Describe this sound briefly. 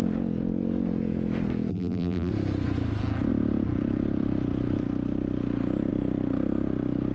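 Dirt bike engine running.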